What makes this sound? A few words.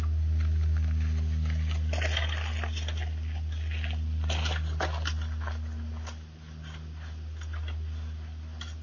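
stepladder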